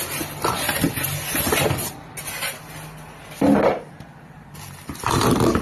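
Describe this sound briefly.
Unboxing noise: plastic wrap rustling and a styrofoam packing insert rubbing against the cardboard box as packaging is lifted out.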